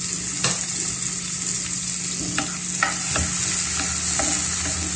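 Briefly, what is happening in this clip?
Onions and garlic frying in a pan.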